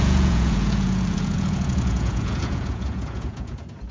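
Lincoln Ranger 225 engine-drive welder's gasoline engine switched off and winding down: its running note falls in pitch and fades away over about three and a half seconds, with a brief low thump as it comes to rest.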